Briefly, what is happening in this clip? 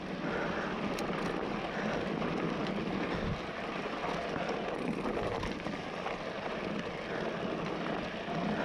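Haibike XDURO electric mountain bike rolling down a dirt trail: steady tyre and wind noise.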